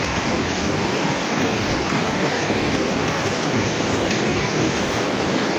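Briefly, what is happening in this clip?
Steady rush of a fast mountain stream running through a rocky canyon, with a few faint taps.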